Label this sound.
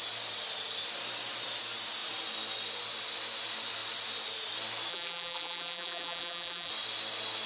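drone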